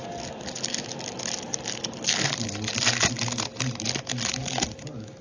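Foil wrapper of a Topps Chrome baseball card pack being torn open and crinkled by hand: a dense run of crackling that is loudest about two to three seconds in and stops about four and a half seconds in.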